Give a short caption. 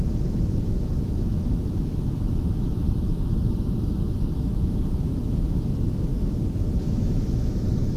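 Monroe Institute Hemi-Sync meditation soundtrack: a steady low rushing noise with a few faint held tones.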